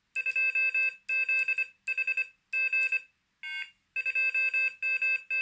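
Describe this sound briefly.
Morserino-32 Morse code trainer sounding Morse code through its small built-in speaker, a single beeping tone keyed in dots and dashes. It plays four-character call signs in its echo trainer mode, in groups separated by short pauses, with a brief chirp of a different pitch between some groups.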